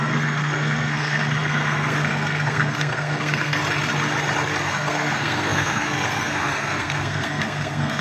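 Sinker EDM machine cutting with a copper electrode under a jet of flushing dielectric fluid: a steady low hum with a continuous dense hiss and crackle of the sparking and spraying fluid.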